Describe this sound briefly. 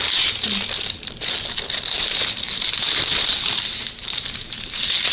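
Clear plastic packaging crinkling and rustling as a plastic sleeve of small bagged rhinestone drills is unwrapped and the bags are pulled out.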